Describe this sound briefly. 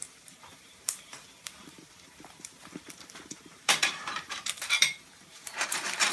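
Egg frying in oil in a nonstick pan, with scattered sharp pops from the hot oil.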